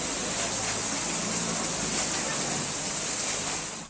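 Floodwater rushing past a building, a loud, steady wash of water noise.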